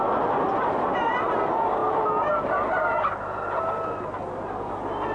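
A flock of laying hens clucking and calling over one another in a dense, steady chatter. It turns quieter a little past halfway.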